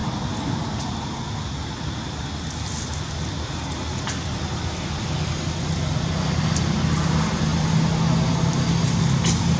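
A low, steady engine hum that grows louder about five and a half seconds in, with a few faint ticks over it.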